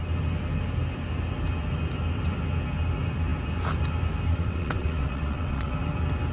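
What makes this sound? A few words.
machinery hum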